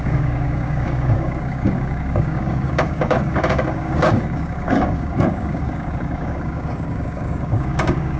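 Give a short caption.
Diesel engine of a mini excavator running and working under load.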